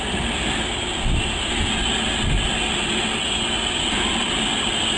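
Steam locomotive and its coaches moving slowly past, a steady hiss with two dull low thumps about one and two and a half seconds in.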